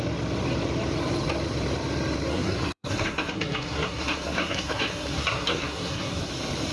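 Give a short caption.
Crawler excavator's diesel engine running loud and steady while the machine works, with repeated metallic clanking and rattling from its boom, bucket and tracks.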